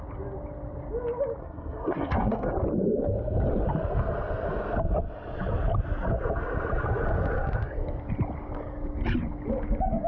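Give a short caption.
Pool water splashing and sloshing around a waterproof action camera held at the surface, with swimmers' voices calling out indistinctly.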